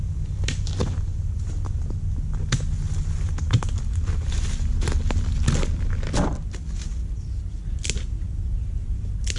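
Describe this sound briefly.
Wind rumbling on the microphone, with irregular crunches and clicks of footsteps and a wooden walking stick on dry leaves and gravel.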